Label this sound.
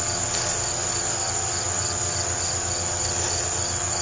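insects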